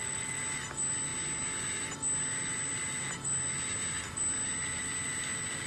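Electric drive of a 1/14-scale RC hydraulic excavator whining steadily as its tracks run on a stand, the whine breaking and surging about four times as the transmitter sticks are worked.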